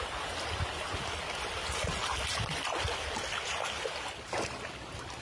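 Water splashing as a person wades through a shallow river, in a run of splashes beginning about two seconds in, over the steady rush of the flowing river.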